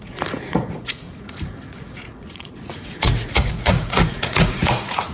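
A kitchen knife cutting down through a pineapple's tough rind and flesh: a few scattered clicks, then about three seconds in a quick run of sharp crunching clicks lasting around two seconds.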